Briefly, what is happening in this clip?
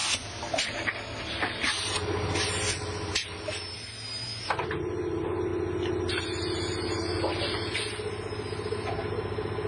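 PET bottle blow-molding machinery running: a steady mechanical hum with several fixed tones, broken by irregular sharp clicks and short hisses.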